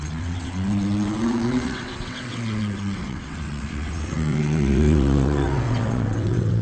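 Motor vehicles passing on the road beside the sidewalk: one car's engine note rises and then falls as it goes by, and a second vehicle comes through about halfway in.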